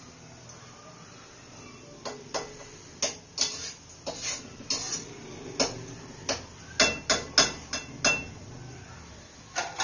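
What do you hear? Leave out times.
A metal spoon clinking and scraping against a pan in irregular strokes while stirring, over a faint steady hiss.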